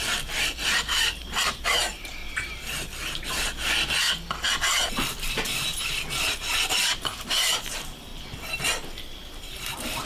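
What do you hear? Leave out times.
Cleaver blade scraping along the thick skin of sturgeon fillets against a wooden chopping block as the skin is cut away from the flesh: a long run of irregular scraping strokes.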